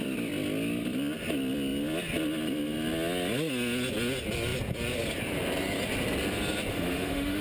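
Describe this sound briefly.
Dirt bike engine revving hard and shifting up through the gears.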